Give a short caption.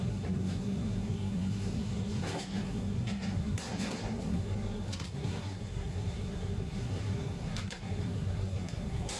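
Steady low machine hum, with a few scattered clinks and knocks of metal pots being handled.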